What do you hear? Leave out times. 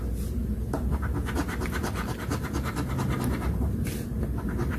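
A coin scratching the coating off a scratch-off lottery ticket in runs of rapid back-and-forth strokes, broken by a few brief pauses.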